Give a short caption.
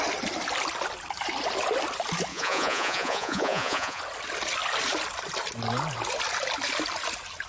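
Shallow stream water splashing and sloshing irregularly as someone wades and works their hands and a bamboo fish basket through it, over the stream's steady trickle.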